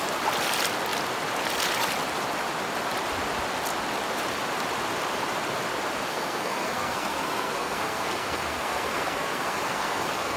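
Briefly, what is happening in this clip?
Shallow mountain stream rushing steadily over stones.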